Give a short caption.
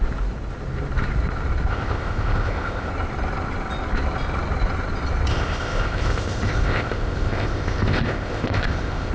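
Alpine coaster sled running along its steel tube rails.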